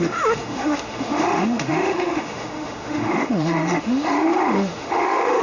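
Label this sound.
puppy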